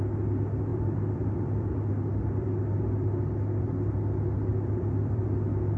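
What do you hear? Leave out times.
Jet airliner cabin noise in cruise flight: a steady low drone of engines and airflow heard through the fuselage, with no change.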